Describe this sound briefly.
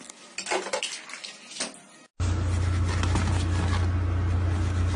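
A few light knocks and clicks.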